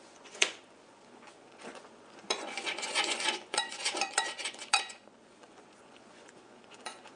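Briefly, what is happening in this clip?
A spoon scraping and clinking around a stainless steel saucepan, stirring cornstarch mixture as it cooks so no clumps form.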